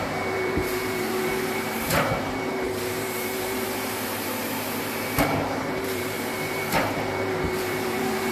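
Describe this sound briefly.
Carpet extraction machine's vacuum running steadily with a constant whine as the cleaning wand is drawn over wet carpet.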